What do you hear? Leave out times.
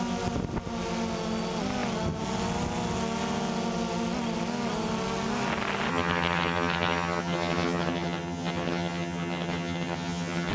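DJI Phantom 2 quadcopter's four motors and propellers whining in flight, heard from the camera mounted on the drone, the pitch wavering up and down as the motors change speed.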